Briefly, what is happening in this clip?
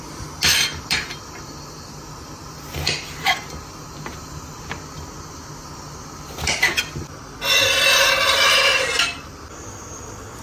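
Kitchen knife slicing an eggplant into rounds on a glass cutting board: irregular sharp taps of the blade striking the glass, often in pairs.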